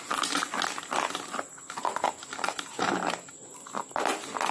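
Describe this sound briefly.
Slate pencils being bitten and chewed close to the mouth.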